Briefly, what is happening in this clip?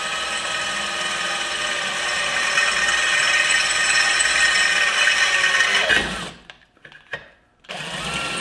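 Makita DF458D cordless drill driving a twist bit through a square steel tube: the motor whine falls slowly in pitch as the bit works under load. It stops and restarts several times, with a few short trigger blips in between.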